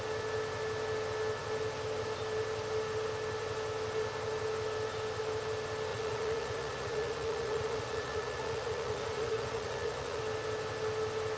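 SRT CRRC CDA5B1 diesel-electric locomotive standing and idling: a steady mechanical hum with a constant high-pitched whine over it.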